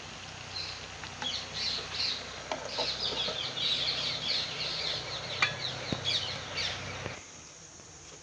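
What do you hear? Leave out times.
Birds chirping faintly.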